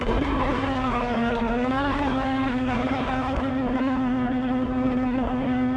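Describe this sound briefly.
Overmax X-Bee Drone 8.0 quadcopter's motors and propellers whining in flight, heard through its own onboard camera, over a low rumble of wind on the microphone.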